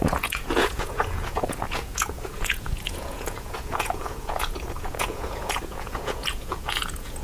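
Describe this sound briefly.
A person eating rice and curry by hand and chewing, a dense run of short wet mouth clicks.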